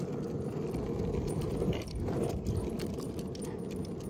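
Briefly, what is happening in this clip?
Small metal hardware on a dog's harness and leash jingling as the dog trots along on the leash, with many light clinks over a steady low noise.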